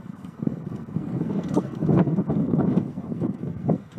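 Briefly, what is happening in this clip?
Pliers working the brass fittings of a sprinkler backflow preventer as it is unscrewed and taken apart.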